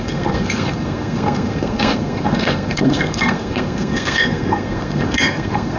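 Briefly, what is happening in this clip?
Eating toast with a knife and fork.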